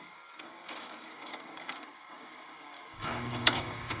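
Videotape machine mechanism clicking and whirring over a faint hiss, then a steady low electrical hum comes in about three seconds in as the CRT picture comes up.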